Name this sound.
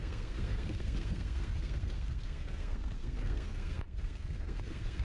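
bicycle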